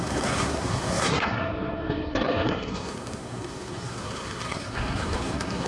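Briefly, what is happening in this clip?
Skateboard wheels rolling on asphalt, with three sharp clacks of the board hitting the pavement as tricks are popped and landed.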